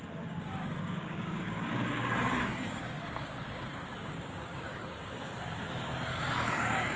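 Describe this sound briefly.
Road traffic.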